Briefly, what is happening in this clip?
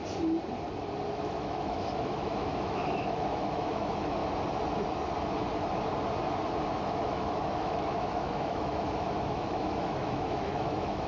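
Taichung MRT Green Line metro train running at a steady speed on elevated track, an even, unbroken rolling and motor sound heard from inside the car.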